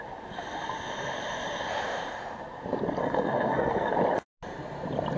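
Scuba diver breathing through a regulator underwater: a thin hiss on the inhale, then a louder bubbling rush on the exhale about two and a half seconds in. The sound cuts out for a split second near the end.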